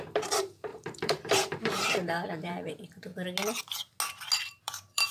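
Metal spatula scraping and knocking against a wok while stirring cooking apple jam. From about three and a half seconds in there is a quick run of sharp clicks of metal on cookware.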